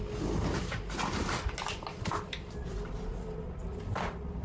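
Baking ingredients being set out on a wooden kitchen countertop: a series of light knocks and rustles from packets, a paper flour bag and small jars, with a sharper knock about four seconds in.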